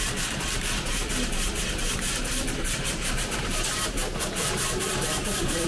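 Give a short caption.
Airliner cabin at the gate: a steady ventilation hum with passengers' voices, and a fast, even clicking throughout.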